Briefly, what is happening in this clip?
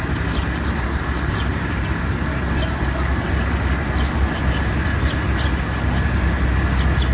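Outdoor background: a steady low rumble and a faint thin whine.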